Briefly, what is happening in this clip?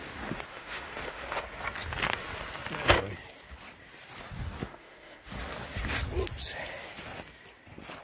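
Footsteps crunching through deep snow, uneven and irregular.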